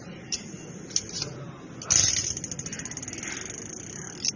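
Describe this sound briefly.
Portable Leeb hardness tester's impact device firing against a steel test block.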